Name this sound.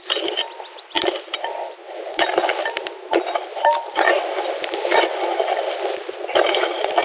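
digging tool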